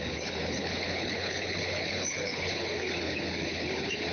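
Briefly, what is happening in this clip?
Heavy diesel construction machinery working: a loud, steady engine whose pitch wanders up and down.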